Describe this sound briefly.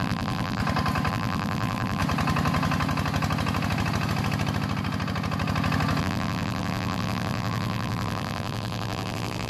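Single-cylinder diesel engine of a two-wheel walking tractor running steadily while hauling a trailer loaded with timber through mud.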